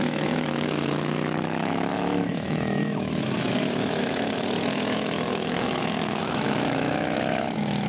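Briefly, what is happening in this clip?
Engines of several racing lawn mowers running hard around a track, overlapping, their pitch rising and falling as they speed up, slow and pass by.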